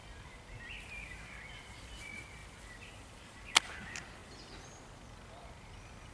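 A plastic flying disc smacks into a player's hands as it is caught about three and a half seconds in, one sharp slap followed by a softer tap. Birds chirp faintly in the background.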